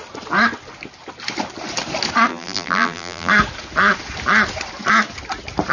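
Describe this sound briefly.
Domestic ducks quacking.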